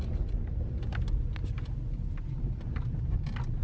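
Car on the move, heard from inside the cabin: a steady low rumble of engine and road noise, with a few faint clicks.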